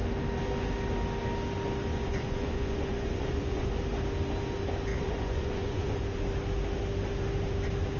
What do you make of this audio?
Fortunately I don't live nearby, but not far from home there is a factory that manufactures motorhomes, that's the atmosphere, made of machines, hammer noise blowers and all kinds of activity.
ambience, wind, factory, tunnel, machine, field-recording, hammer